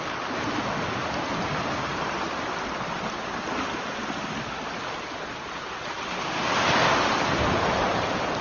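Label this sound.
ocean waves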